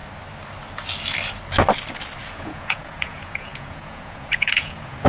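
Kitchen utensils being handled at a table: a short scrape, then two sharp knocks about one and a half seconds in. Light clicks and taps of a plastic spoon and bowl follow, with one more knock near the end.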